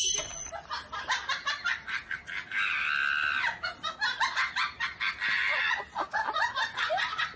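A person laughing hard in quick, breathy bursts, rising to a higher squealing stretch about three seconds in.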